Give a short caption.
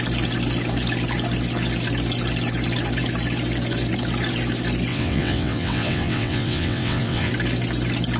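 Aquarium filter outflow trickling and splashing steadily into the tank water, with a steady low hum underneath.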